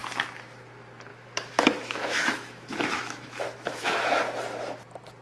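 Plastic piping bag rustling and crinkling in several short bursts as it is handled, with a few light knocks.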